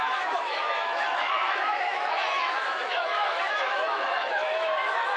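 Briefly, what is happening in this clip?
Many voices talking and calling out at once, overlapping without a break: rugby players and sideline spectators chattering around a ruck, at a steady level.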